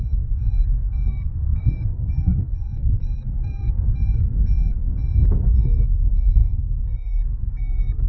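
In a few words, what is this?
variometer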